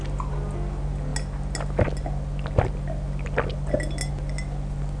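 A person drinking from a tall glass, gulping several times, over a steady low hum.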